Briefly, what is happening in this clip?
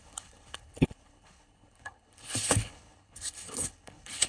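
Bubble wrap crinkling and rustling as a hand and a steel vernier caliper move over it, in a few short bursts.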